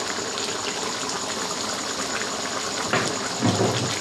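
Chicken hang le curry simmering in a wide pan on a gas stove: a steady bubbling hiss. A sharp click about three seconds in, followed by a brief low knock.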